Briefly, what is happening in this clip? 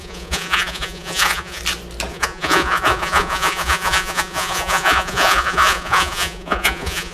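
Plastic zip-top bag crinkling and rubbing as soft butter inside is pressed and rolled into a log.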